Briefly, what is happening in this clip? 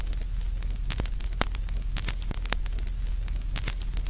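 Steady hiss over a low hum, scattered with sharp crackles and pops, as in old-record surface noise.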